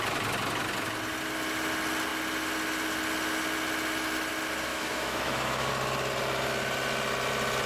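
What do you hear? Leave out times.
1987 Case 580 Super E backhoe's engine running steadily at idle while the loader's hydraulic control levers are worked to circulate freshly changed hydraulic oil.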